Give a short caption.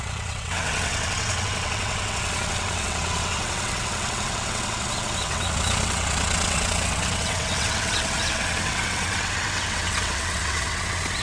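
Mahindra Gujarat 45 hp tractor's diesel engine running steadily under load as it pulls a cultivator through the soil.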